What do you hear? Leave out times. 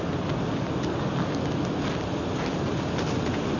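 Storm wind blowing steadily, sound-designed as an Arctic gale.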